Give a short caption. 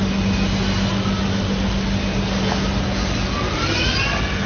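Steady mechanical hum of supermarket refrigerated display cases and air conditioning.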